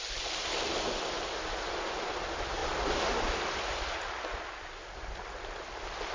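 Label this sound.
ocean waves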